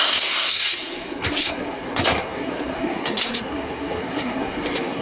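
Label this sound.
welding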